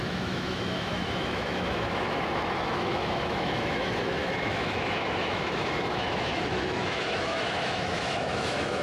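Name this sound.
airplane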